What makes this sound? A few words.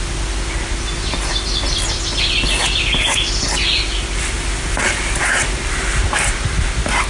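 paint spreader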